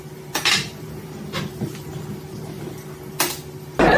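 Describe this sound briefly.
A few light clicks of chopsticks against a bowl over a faint steady hum.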